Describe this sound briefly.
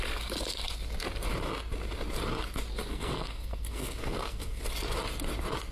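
Shaved ice being bitten and chewed close to a clip-on microphone: a dense, continuous run of crisp crunching and crackling.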